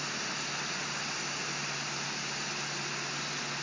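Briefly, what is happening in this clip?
Light aircraft's engine and propeller running steadily in flight, heard inside the cabin as a loud, even drone with a strong low hum.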